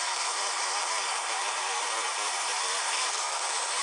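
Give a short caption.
Scroll saw cutting a round disc out of a thick wooden block.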